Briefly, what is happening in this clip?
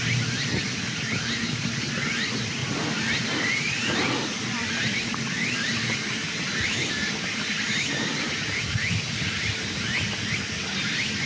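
Outdoor ambience.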